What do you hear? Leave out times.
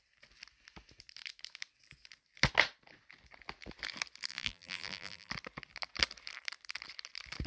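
Plastic shrink-wrap being torn and peeled off a Blu-ray case. Scattered crackles and snaps come first.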